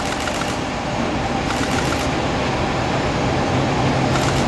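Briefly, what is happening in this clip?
EF65 electric locomotive hauling a rake of 12-series passenger coaches, approaching and rolling past as it arrives at a station.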